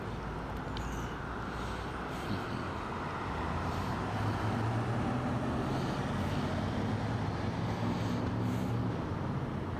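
Road traffic noise, with a motor vehicle driving past close by: its engine hum and tyre noise swell from about four seconds in and fade again near the end.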